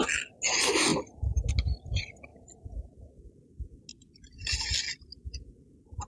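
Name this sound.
soil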